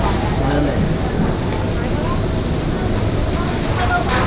東園市場, Wanhua Dist., Taipei City - traditional market
Traditional market, traffic sound, In the alley